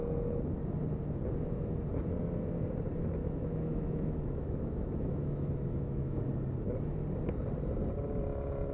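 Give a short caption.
Motorcycle engine pulling away.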